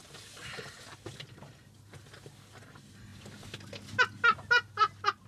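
A woman's short, pitched gasping cries, about seven in quick succession at roughly four a second, starting about four seconds in, as she lowers herself into cold sea water; the involuntary gasps of cold-water shock. Before them only faint rustling.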